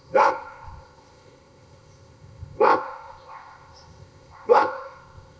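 A dog barking three times, single barks about two seconds apart.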